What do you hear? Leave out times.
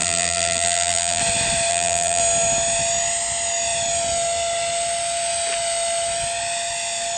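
Blade 300 CFX electric RC helicopter in flight: a steady high whine from its motor and spinning rotor, with overtones that waver up and down as it moves about.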